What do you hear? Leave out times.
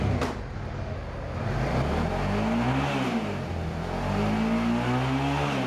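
A 2003 Suzuki SV650's 645 cc V-twin engine idles.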